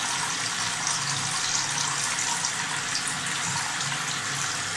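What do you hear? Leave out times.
Tap water running steadily into a sink basin and down the metal drain, with a few brief louder splashes.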